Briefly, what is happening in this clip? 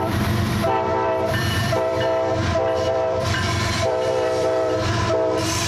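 The Nathan K5LA five-chime air horn of a CSX GE ES44AH locomotive giving a horn show.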